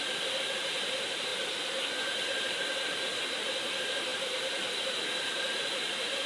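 Steady hiss of water rushing past an underwater camera towed behind a trolling boat, with a faint steady hum under it.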